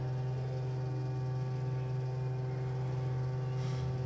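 Steady electrical mains hum, a constant low buzz with a stack of even overtones.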